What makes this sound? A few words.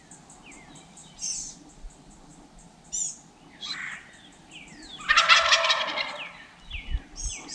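turkey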